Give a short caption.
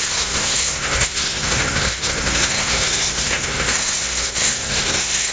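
Engine of a gravel-loading machine running steadily while wet gravel and water pour out of its pipe into a dump-truck bed, making a constant hissing rush, with shovels scraping through the gravel.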